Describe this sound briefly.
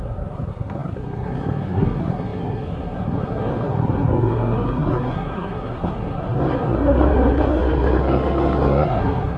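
Yamaha Sniper 155 VVA motorcycle's single-cylinder engine heard from on the bike while riding, the revs rising and falling.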